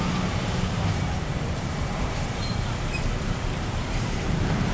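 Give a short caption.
Road traffic: motor vehicles running close by, with a steady low engine hum that fades and returns.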